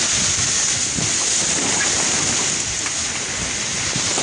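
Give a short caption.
Water rushing and splashing along a sailing yacht's hull as it moves through a choppy sea, with wind.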